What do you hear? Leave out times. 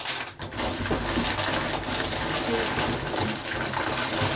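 Plastic blind-bag packets and toy boxes rustling and crinkling as a hand rummages through a box full of them: a continuous crackle.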